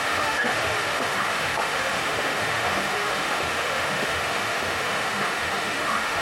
berlin, friedelstraße: vor kulturverein kinski - the city, the country & me: ventilation of kinski bar
ventilation of kinski bar
the city, the country & me: october 27, 2012
Berlin, Germany, 27 October 2012, 03:12